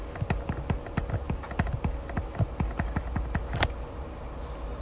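Stylus tip tapping and scratching on a tablet's glass screen while handwriting: quick light clicks, several a second, with one sharper click near four seconds in and fewer after.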